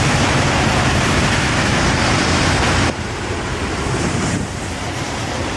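Cars driving past on a rain-soaked road, their tyres hissing on the wet surface. The noise drops suddenly about two and a half seconds in and again near the end.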